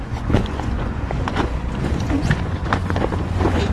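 A toddler moving about inside a tent: soft rustling with scattered light knocks and taps, spread out over a few seconds.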